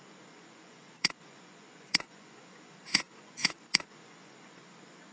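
Five sharp, unevenly spaced clicks from a computer's mouse and keyboard being worked. The first comes about a second in and the last just after four seconds, over a faint steady room hiss.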